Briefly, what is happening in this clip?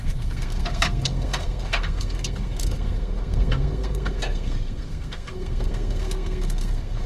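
Birds calling, over a steady low rumble and scattered sharp clicks.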